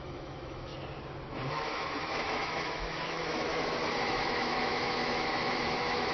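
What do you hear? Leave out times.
Countertop blender running, puréeing canned diced tomatoes into a sauce. After a steady low hum.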